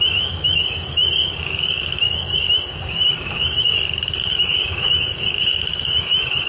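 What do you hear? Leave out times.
A dense chorus of many frogs calling at once: a continuous high-pitched din of overlapping calls.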